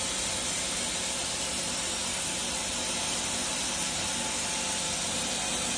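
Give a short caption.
Tsugami SS20 Swiss-type CNC lathe running with a steady mechanical hum.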